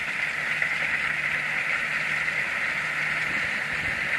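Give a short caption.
Kubota DC60 rice combine harvester running steadily as it cuts and threshes standing rice: a steady low engine hum under a constant high whine, growing slightly louder as the machine draws nearer.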